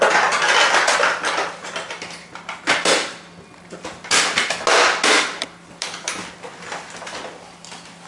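Plastic Nerf gear being handled: rustling, then several sharp plastic clacks as a dart bandolier and blaster are handled and slung on.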